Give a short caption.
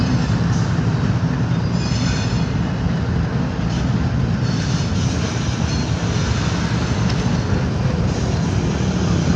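Diesel freight train passing.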